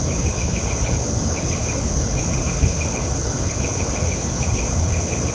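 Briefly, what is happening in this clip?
Autumn insects: a steady high-pitched drone with crickets chirping over it in rapid pulsed runs.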